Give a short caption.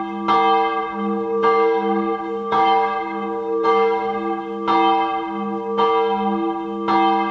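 Large church bell ringing the Saturday evening helgmålsringning that rings in Sunday.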